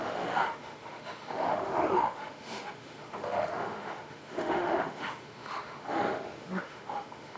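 A cocker spaniel and a wolf–Akita mix dog play-fighting, growling in a run of short, irregular bursts, one or two a second. The growls sound fierce but are play.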